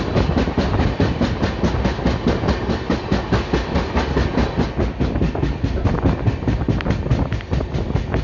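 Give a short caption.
Passenger train running on the rails, its wheels rumbling and clattering.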